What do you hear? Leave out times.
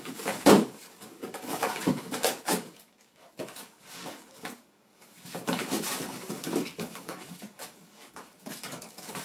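An English Springer Spaniel ripping and shaking a cardboard box: irregular spurts of cardboard tearing, crumpling and knocking, with brief pauses between bouts.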